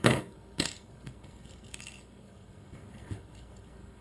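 Small plastic parts of a Thermacell mosquito repeller clicking and knocking as they are handled and worked with a small tool. There are a few sharp clicks between half a second and half a second in, then lighter ticks and a brief rustle.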